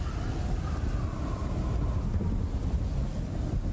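A steady, loud rumbling noise, heaviest in the deep low end.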